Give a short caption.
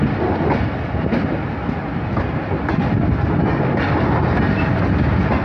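Passenger train running, heard from a coach doorway: a steady rumble of the moving coaches with the wheels clattering over the rails in many short clicks.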